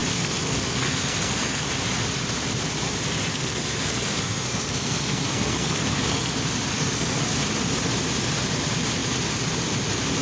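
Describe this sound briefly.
Combine harvester running steadily while it cuts and threshes a standing grain crop.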